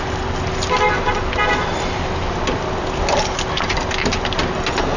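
Scattered clicks and knocks with a jangle of keys over a low steady rumble, and a brief faint voice about a second in.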